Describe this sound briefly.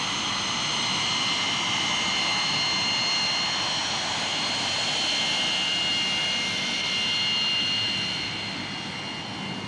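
Jet aircraft engine running close by.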